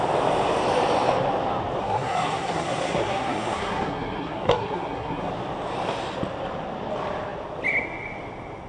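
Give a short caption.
Ice hockey rink sound: skates on ice and distant shouts.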